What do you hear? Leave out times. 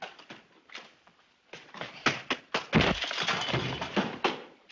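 Crashing and breaking glass.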